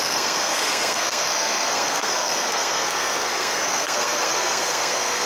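Steady outdoor background hiss with a faint, thin, high steady tone over it, broken by a few soft ticks about a second in, around two seconds in and around four seconds in.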